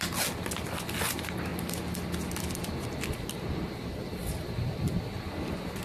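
A sticker being picked at and peeled off the metal stem of a Bird electric scooter: a quick run of small crackling, tearing clicks in the first couple of seconds, then a few scattered ones.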